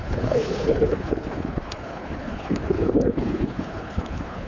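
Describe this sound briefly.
Wind buffeting the camera's microphone: a loud, uneven rumble that rises and falls in gusts.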